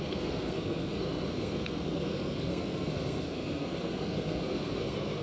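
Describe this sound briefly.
Steady wind noise buffeting the microphone, a continuous rushing rumble.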